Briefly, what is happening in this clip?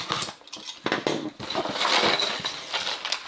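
A small cardboard box being cut open along its seal with a blade and its lid pulled up: a run of sharp clicks, scrapes and rasping cardboard and tape noises.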